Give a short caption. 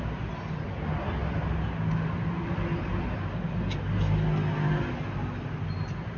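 Road traffic: vehicle engines running and passing in a continuous low rumble that rises and falls in level, with a few faint light clicks.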